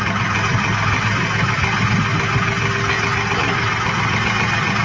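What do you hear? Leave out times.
Sonalika DI 35 tractor's diesel engine running steadily while it drives the hydraulic lift that tips its trailer.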